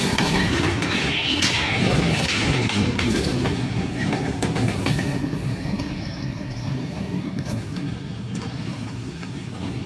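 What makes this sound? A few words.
freight train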